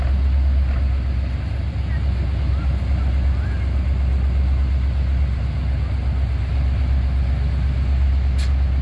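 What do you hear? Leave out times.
Big ride truck's engine running with a steady low rumble.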